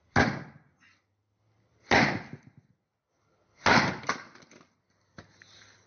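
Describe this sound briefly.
Axe chopping wood.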